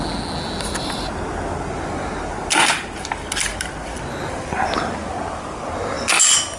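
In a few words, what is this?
air pistol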